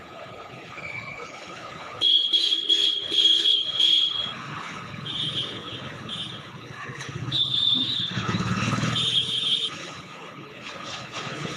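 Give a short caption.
Street traffic with vehicle horns honking several times.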